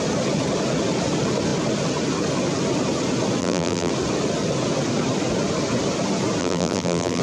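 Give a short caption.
Steady rushing of a shallow stream flowing over rocks, an even water noise with no distinct events.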